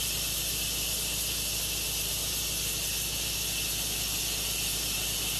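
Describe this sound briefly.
Tru Cut sawmill running steadily as it saws through a catalpa log, with a constant engine drone under the cutting noise and no pauses.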